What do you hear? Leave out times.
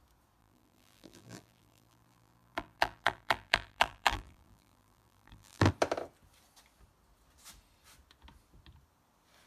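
Small hammer tapping the housing of a Bafang Ultra G510 mid-drive motor to loosen it and work it off.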